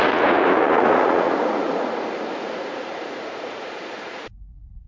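The rolling echo of a .308 AR-10 rifle shot reverberating off the surrounding mountains, fading steadily over about four seconds and then cutting off suddenly.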